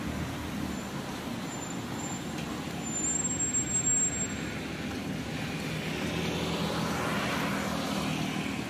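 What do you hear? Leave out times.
Street traffic at an intersection: cars running steadily.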